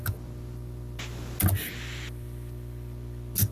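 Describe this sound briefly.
Computer keyboard typing and clicking in short irregular bursts, over a steady low electrical hum.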